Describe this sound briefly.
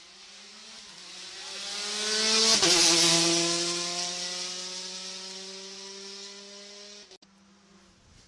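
Rally car engine at full throttle approaching.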